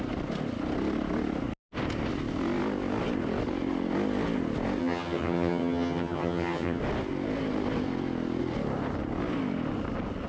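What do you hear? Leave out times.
Four-stroke dirt bike engine running under way, heard from a helmet-mounted camera.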